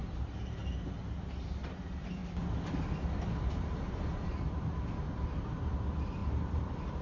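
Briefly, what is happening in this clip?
City bus running along the road, heard from inside: a steady engine drone with road noise.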